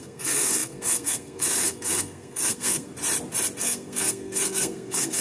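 Aerosol spray can with a thin straw nozzle hissing in quick short bursts, about three a second, with two longer half-second sprays in the first two seconds. It is cleaning spilled oil off a scooter's engine around the drain bolt.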